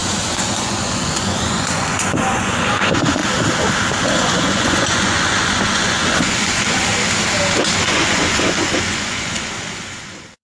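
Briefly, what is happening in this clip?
Fried potatoes and scrambled egg sizzling in a frying pan, with scattered pops and crackles.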